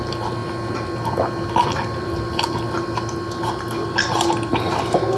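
Kitchen knife cutting into a raw chicken breast on a wooden cutting board: faint, scattered small crunches and clicks of the blade through flesh and bone, with one sharper click about one and a half seconds in.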